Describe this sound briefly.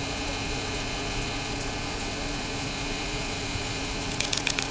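Steady electrical hum.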